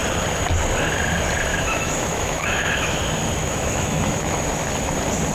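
Frogs calling in short repeated croaks over a steady high-pitched drone, with a single light knock about half a second in.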